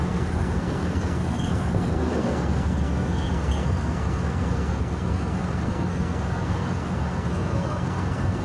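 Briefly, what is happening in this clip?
Coach bus engine running steadily at cruising speed, with tyre and road noise, heard from the front of the cabin.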